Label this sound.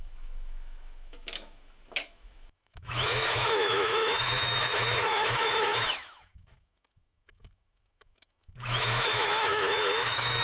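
power tool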